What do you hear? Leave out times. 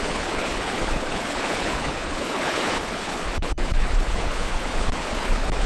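Steady rushing roar of the River Dee in flood, white water pouring through the arches of a stone bridge.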